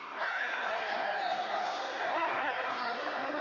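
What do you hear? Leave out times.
Live sound of an indoor basketball game: players' voices and shouts over a basketball bouncing on the court.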